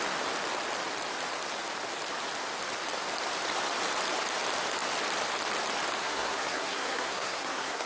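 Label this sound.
crowd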